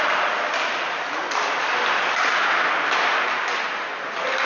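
Ice hockey game arena sound: a steady wash of crowd and rink noise broken by several sharp knocks and pings from sticks, puck and boards.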